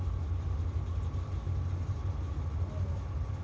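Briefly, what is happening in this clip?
Tugboat diesel engines running steadily, a deep even rumble heard inside the wheelhouse, with a faint steady high whine over it.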